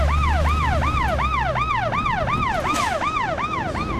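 Police-car siren in a fast yelp, its pitch sweeping up and falling back about three times a second, over a low engine rumble that fades out about two seconds in.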